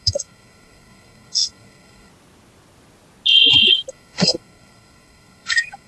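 A few sharp clicks, the plainest near the end, with a brief hiss a little past halfway, set against near-silent, gated audio.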